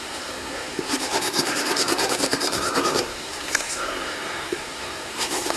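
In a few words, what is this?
pen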